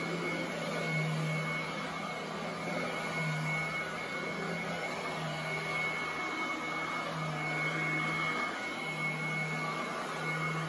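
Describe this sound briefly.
Royal commercial upright vacuum running while pushed back and forth over carpet.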